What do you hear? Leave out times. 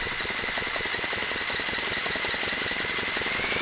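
Cordless drill whining as it spins a model Jerry Howell V-twin petrol engine over by its crankshaft, with the engine turning over without firing.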